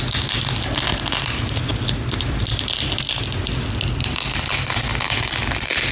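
A cracked tempered-glass screen protector, held on with cured UV (LOCA) glue, being peeled off a phone screen. It gives an irregular run of crackling and snapping clicks as the glass and glue break away.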